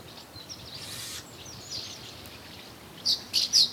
Soundscapes > Nature
House Martins Migratory Behaviour
ORTF set up using Line Audio CM4's. At end of August right through to October, House Martin gather together in large flocks to feed on and off the cliffs below Tantallon Castle in East Lothian, just before they start their journey south to sub-Saharan Africa. Had to cut the low end quite a bit for this as never had sufficient wind protection. There's always next year! Recorded September 6th 2025.
birds, coast, field-recording, house-martin, nature, soundscape